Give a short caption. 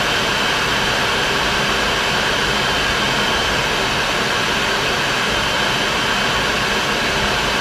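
Steady noise of a MiG-29 jet fighter in flight, its engines and the rushing airflow picked up by a camera mounted outside on the fuselage, with a faint steady high whine.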